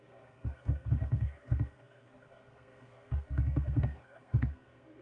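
Two clusters of dull, low thumps, each lasting about a second, the first near the start and the second in the middle.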